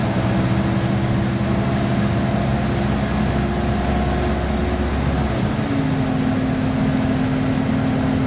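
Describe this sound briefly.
Inside a 1998 Orion V transit bus under way.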